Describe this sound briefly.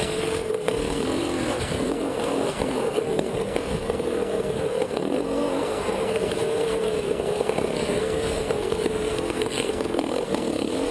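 Dirt bike engine running continuously while climbing a rough trail, its pitch rising and falling as the throttle is worked on and off.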